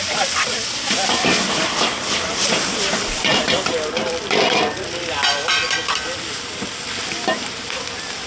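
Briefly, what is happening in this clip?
Food sizzling as it fries in a pan, with a metal spatula clanking and scraping against the pan as it is stirred.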